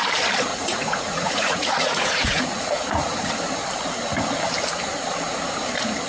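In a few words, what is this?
water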